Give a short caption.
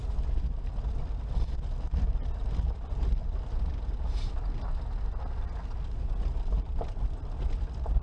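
Suzuki Jimny Sierra JB43 driving along a gravel road: a steady low rumble of its engine and tyres on the gravel, with scattered clicks and knocks from stones and rattles.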